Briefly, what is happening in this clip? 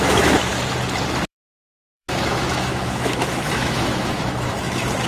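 Steady low hum of a river ferry's engine, heard under a hiss of moving air and river water.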